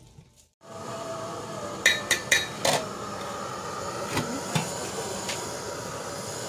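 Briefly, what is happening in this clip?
A steel pot and a glass bowl knocking together as rice is tipped across.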